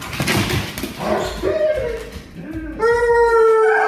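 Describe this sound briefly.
Dog crying.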